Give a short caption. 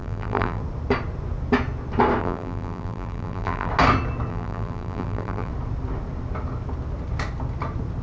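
Bicycle drivetrain clicking and clunking as the pedals are turned by hand and the chain is shifted across the rear cassette cogs.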